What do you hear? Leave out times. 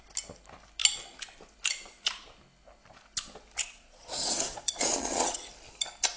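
Instant noodles being slurped up and chewed close to the microphone, in several bursts of slurping, with small wet clicks of chewing and chopsticks in between.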